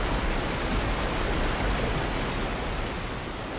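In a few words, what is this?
waterfall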